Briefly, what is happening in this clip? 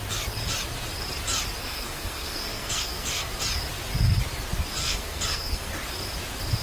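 Outdoor grassland ambience: a steady high insect whine with scattered short, high-pitched chirping calls, over a low wind rumble with a few dull bumps.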